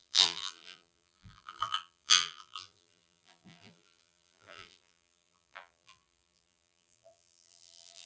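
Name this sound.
soda pouring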